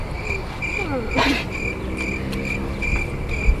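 Cricket chirping: a steady run of short, evenly spaced high chirps, a few each second.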